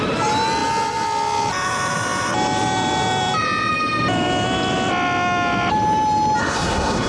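A loud series of held pitched tones that jumps to a new pitch about once a second, with a sliding rise at the start and a sliding glide near the end, over a noisy backdrop.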